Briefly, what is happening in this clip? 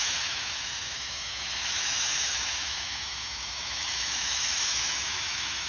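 Aerosol can of Krylon Looking Glass silver spray paint hissing in one long continuous spray, swelling a few times along the way.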